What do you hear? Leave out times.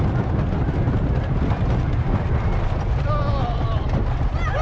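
Wooden roller coaster train on the chain lift: rapid, continuous clicking over a steady low rumble.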